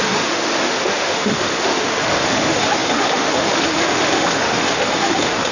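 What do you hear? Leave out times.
A low engine-like note that shifts in pitch, with faint voices and a few knocks.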